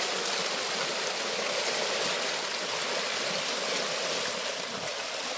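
Shallow river running fast over a rocky riffle: a steady rush of moving water.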